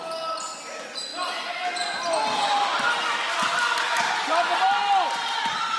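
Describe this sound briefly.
Basketball game sounds in an echoing gym.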